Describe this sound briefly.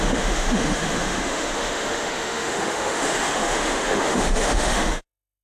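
Shallow river current rushing and churning past, with a few louder splashes from salmon thrashing at the surface.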